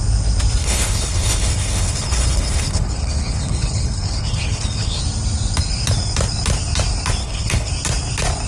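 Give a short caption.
Forest insects chirring steadily.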